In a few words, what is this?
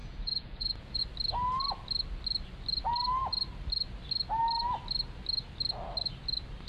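crickets and birds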